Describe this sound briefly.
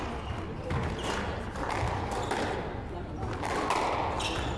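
A squash rally in an echoing court: the hard rubber ball is struck by rackets and smacks off the walls as a string of sharp knocks at irregular spacing. Short high squeaks of court shoes on the wooden floor come between the knocks.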